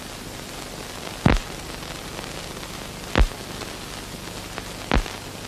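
Steady hiss of an old film soundtrack with no other sound on it, broken by three sharp clicks about two seconds apart.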